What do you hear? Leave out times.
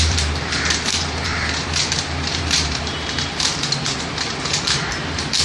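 3x3 Rubik's cube being turned quickly by hand.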